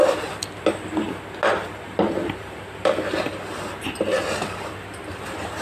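A metal spoon stirring thick semolina cake batter in a plastic bowl, just after Eno fruit salt has been added: soft squelching, with irregular light knocks of the spoon against the bowl, about one a second.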